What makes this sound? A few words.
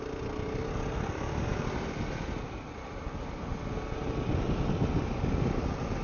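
motorcycle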